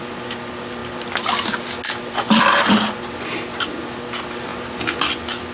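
Short clicks and knocks of a plastic water bottle and cup being handled on a workbench, the loudest a sharp knock about two seconds in, followed by soft scraping as a small tool stirs unsanded wall grout and water into a paste in a small plastic cup.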